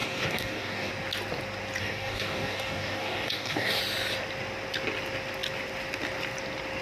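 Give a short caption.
Eating with the fingers: scattered light clicks and smacks of chewing and of fingers picking rice and food from a glass dish.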